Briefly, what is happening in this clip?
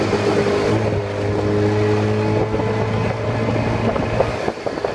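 Tuk-tuk's small engine running as it drives through town traffic, heard from the open passenger cab, its note rising and falling as it speeds up and slows, over wind and road noise.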